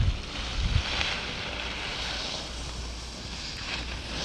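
Skis hissing over groomed snow, the hiss swelling with each turn about once every second or so, over wind rumbling on the microphone.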